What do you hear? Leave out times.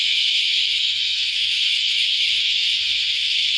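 A chorus of cicadas singing: a loud, continuous high-pitched buzz that swells and eases slightly without a break.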